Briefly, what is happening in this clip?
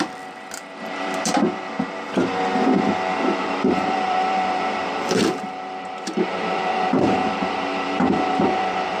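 Homemade motor-driven log splitters running with a steady hum while their spinning arms drive a wedge or hammer into logs. Each strike splits the wood with a loud sharp crack, about a dozen times at irregular intervals.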